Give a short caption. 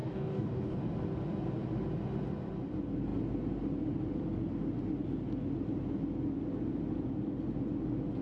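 Steady cabin drone of a Boeing 737-500 in flight: its CFM56-3 jet engines and the airflow, heard from a seat over the wing while the plane descends through cloud.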